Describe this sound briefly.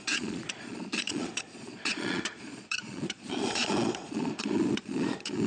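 Bow drill running: a wooden spindle sawed back and forth by a cord bow, giving faint, steady rhythmic rubbing strokes with sharp little clicks. The spindle top is heating in its bearing block, which is starting to smoke from the friction.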